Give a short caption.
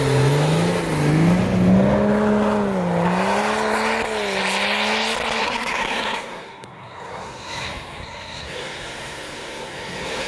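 Off-road 4x4's engine revving up and down over and over as it ploughs through deep snow.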